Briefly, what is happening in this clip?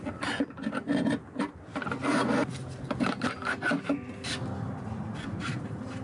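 Firewood logs being handled, scraping and knocking against each other in quick, irregular strokes.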